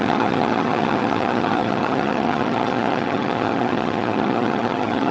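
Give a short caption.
A heavy engine running steadily at a constant speed: an even hum that holds one pitch, with a broad rumbling noise over it.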